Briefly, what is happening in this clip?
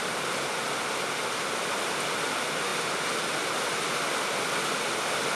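Steady rain falling on tiled roofs and trees, an even hiss that does not let up.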